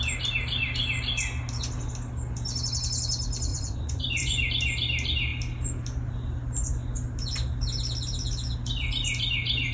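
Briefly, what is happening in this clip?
Songbirds singing.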